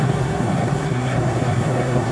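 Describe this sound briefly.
GE H80 free-turbine turboprop of a DHC-3 Otter seaplane running steadily after start, heard inside the cockpit.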